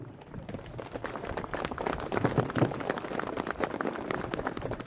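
A small crowd applauding: a dense patter of hand claps that builds up over the first couple of seconds and then holds steady.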